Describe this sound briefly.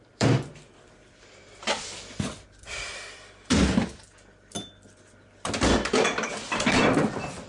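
Knocks and thumps of bottles and containers being handled in an open refrigerator, about six separate hits.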